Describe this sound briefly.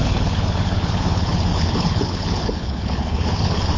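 Off-road buggy engine running under throttle while the buggy is driven over rough grass and a dirt track, with road and wind noise.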